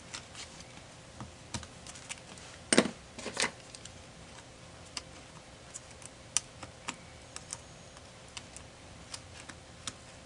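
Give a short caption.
Scattered light clicks and taps of a small screwdriver and fingers on the plastic and metal internals of an opened MSI GS66 Stealth laptop.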